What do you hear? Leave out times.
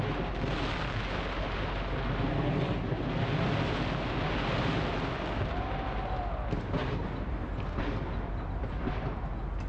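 A continuous barrage of fireworks bursting and crackling, a dense rumble with no real pause.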